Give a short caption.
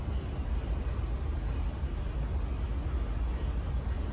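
Steady loud low rumble of a car ferry under way, heard from its open stern deck as it churns out of port.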